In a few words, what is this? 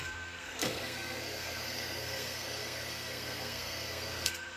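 car lift pump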